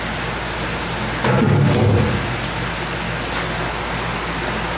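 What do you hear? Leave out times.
Sauce simmering in a stainless steel frying pan on a gas burner, a steady sizzling hiss.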